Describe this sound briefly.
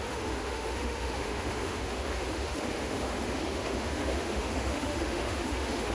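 Muddy floodwater rushing steadily down a creek swollen by rain.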